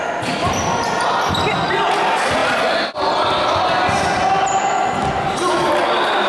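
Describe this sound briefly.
Basketball game in a reverberant sports hall: a ball bouncing on the wooden court amid players' and spectators' voices calling out.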